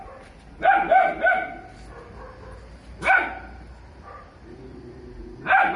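Three-month-old Doberman puppy barking on guard: short barks in clusters of one to three, with pauses of a second or two between the clusters.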